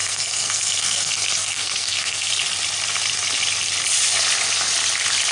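Ginger-garlic paste and sliced onions sizzling and crackling in hot ghee in a kadai as a spoon stirs them together.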